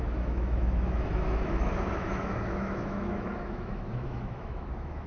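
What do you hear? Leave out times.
City street traffic: a steady low rumble of engines.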